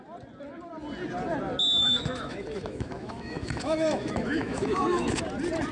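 A football being kicked on a hard outdoor court, with sharp knocks about two-thirds of the way in and near the end, over spectators' voices. A short high whistle sounds about two seconds in.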